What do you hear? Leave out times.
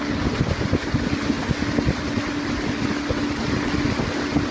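A small boat's motor running steadily while under way, a constant hum over the rush of the water, with wind buffeting the microphone.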